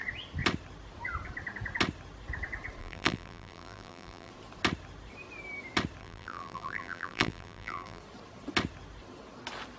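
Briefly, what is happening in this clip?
Birds chirping and trilling.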